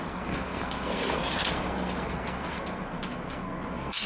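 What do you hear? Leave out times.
A canvas waist bag being fastened around the waist and its strap tightened: a few scattered sharp clicks and taps.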